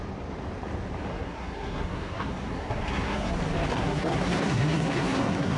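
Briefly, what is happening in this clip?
A center console boat's outboard motors running at speed with a steady drone, under the rush of water and wind.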